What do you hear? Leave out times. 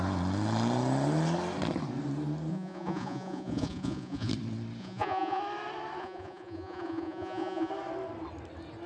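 Rally cars at full stage pace.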